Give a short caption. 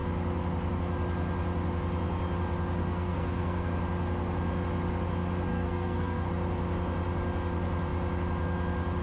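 Ventrac 4500Z compact tractor's engine running at a steady speed while it mows tall grass with its 72-inch finish mower deck, heard from inside the enclosed cab. A steady drone with no change in pitch or loudness.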